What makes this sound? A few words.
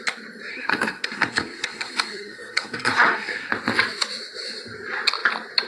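dog claws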